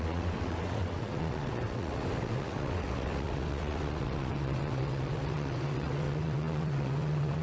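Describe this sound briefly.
Flash-flood water rushing and churning through a concrete arroyo channel, a steady loud noise.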